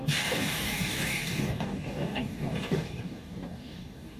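Stationary electric train letting out a sudden loud hiss of compressed air for about a second and a half, followed by scattered mechanical clicks and knocks.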